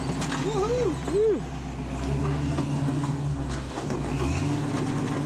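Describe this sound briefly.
First-generation Ford Bronco's engine running under load as it crawls over a dirt ledge, with the throttle coming up and easing off a few times.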